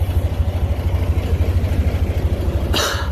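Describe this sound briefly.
Small fishing boat's engine running with a steady low rumble.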